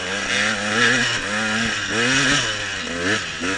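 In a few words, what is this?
motorcycle engine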